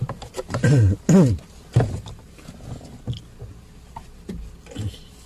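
Plastic lower dashboard trim panel being handled and fitted up under the dash, with knocks, clicks and scrapes of plastic. It is loudest about half a second in, where two drawn-out sounds fall in pitch.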